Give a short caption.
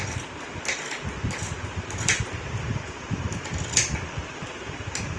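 Scissors snipping through folded lining cloth, four layers thick, along a curved pattern edge: short, sharp cuts spaced irregularly, over a steady background whirr.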